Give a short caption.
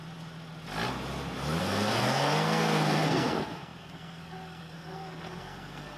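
Jeep TJ engine revving in repeated bursts as it climbs a steep, rutted off-road track, the pitch rising with each push of the throttle.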